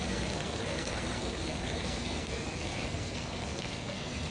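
Steady trickling, pouring sound of running water.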